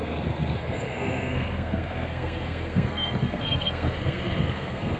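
Small wooden boat's engine running steadily while the boat is under way, a constant low hum under the wash of moving water.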